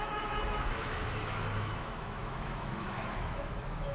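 Road traffic noise, with a vehicle horn sounding one steady note for about the first second, and a low thump near the end.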